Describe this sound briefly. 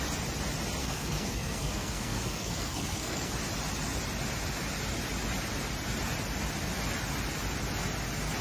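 Waterfall pouring down a granite rock face into the sea, a steady rush of falling and splashing water.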